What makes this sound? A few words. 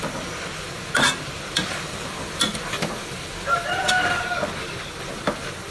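stir-frying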